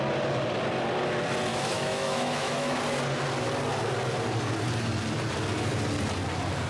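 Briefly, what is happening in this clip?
A pack of dirt-track sport modified race cars' V8 engines running at racing speed, a continuous loud engine noise whose pitch keeps rising and falling as the cars accelerate and lift around the oval.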